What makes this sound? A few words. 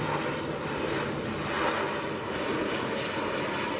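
turboprop airplane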